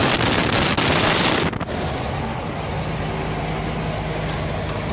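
Wind buffeting the microphone at a truck cab's side window while the truck drives on. This stops abruptly a little under two seconds in, leaving the steady running of the truck's engine and road noise inside the cab.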